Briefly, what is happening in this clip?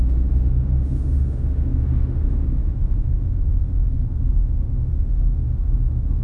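Car driving at low speed: a steady low rumble of road and engine noise.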